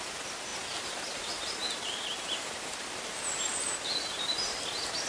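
Small birds chirping in short, scattered calls over a steady rustling outdoor hiss.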